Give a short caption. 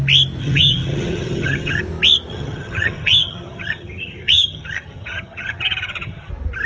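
Red-whiskered bulbul singing: a long series of short, quick whistled phrases of a few sweeping notes each, coming one after another with brief gaps.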